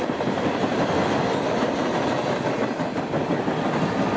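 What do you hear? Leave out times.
Freight train's gondolas and tank cars rolling past close by: a steady loud rumble and rattle of steel wheels on rail.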